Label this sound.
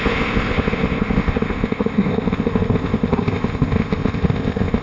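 snowmobile engine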